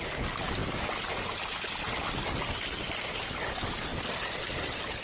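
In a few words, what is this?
running water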